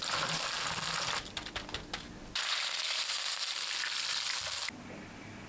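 Food sizzling in a hot frying pan, heard in two stretches of about one and two seconds, each starting and stopping abruptly.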